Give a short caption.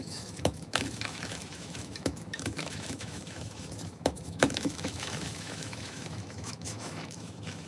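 Hands crushing and crumbling dyed chalk into powder: soft dusty crunching with many scattered sharp crackles and snaps.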